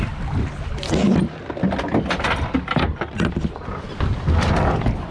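Irregular knocks and clatter of gear being handled aboard a fiberglass boat, over a steady low rumble of wind on the microphone.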